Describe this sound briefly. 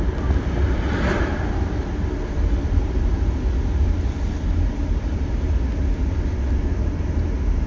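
Car travelling at highway speed: a steady low rumble of tyres on the road and the engine.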